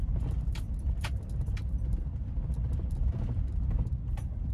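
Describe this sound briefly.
A car being driven.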